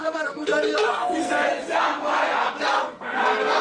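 A crowd of men shouting together, many voices raised at once in loud cries, with a brief lull about three seconds in.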